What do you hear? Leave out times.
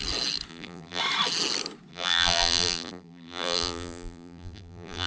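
Spinning fishing reel cranked by hand in about seven short spells with brief pauses between, its gears running as line is wound in.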